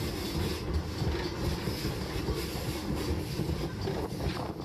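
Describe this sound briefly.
Steam-hauled train heard from an open passenger car: a steady rumble and rattle of the car running on the rails, with scattered clacks from the wheels.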